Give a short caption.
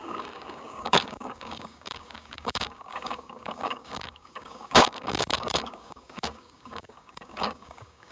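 Rattling, scraping and jolting knocks of a ride going down a rough rocky track, with a few sharp bangs from the bigger bumps.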